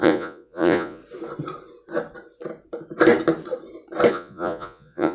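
Large tailor's shears snipping through blouse fabric: a string of sharp metallic snips at an uneven pace, about one or two a second, as the excess seam allowance is trimmed off.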